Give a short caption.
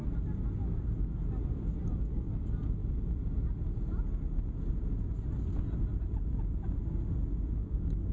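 Steady low cabin rumble of a Ryanair Boeing 737-800 descending on approach with flaps extended, the engine and airflow noise heard from a window seat over the wing.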